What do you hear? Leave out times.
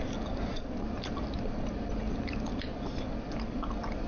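Close-up eating sounds of someone chewing and sucking cooked snails in sauce: wet mouth clicks and smacks throughout.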